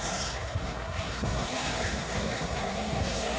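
Small radio-controlled off-road car motors running on a dirt track, their pitch rising and falling as the cars speed up and slow down, with short bursts of hiss.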